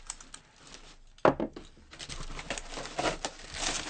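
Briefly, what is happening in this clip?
Packaging crinkling and tearing as it is pulled apart by hand, in irregular rustling bursts. A few sharp clicks or knocks fall along the way.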